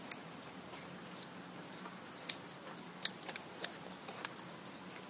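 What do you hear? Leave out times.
Bonsai training wire being bent and wrapped around branches by hand.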